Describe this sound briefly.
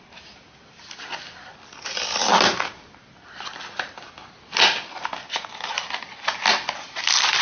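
Blind-box packaging being handled and unwrapped.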